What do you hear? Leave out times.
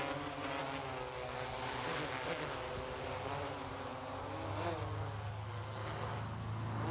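Small electric quadcopter with Robbe Roxxy brushless motors flying, its propeller buzz wavering up and down in pitch as the throttle changes.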